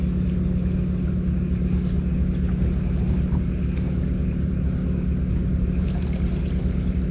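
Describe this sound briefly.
A steady low motor hum.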